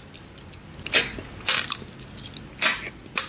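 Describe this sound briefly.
Loud, sharp sucking slurps as the meat and gravy are sucked out of siput sedut, small freshwater snails cooked in coconut gravy.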